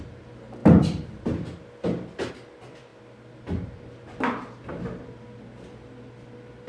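Irregular knocks and thumps of a person climbing up onto a steel stair stringer, about eight of them with the loudest about half a second in. A faint steady hum runs underneath.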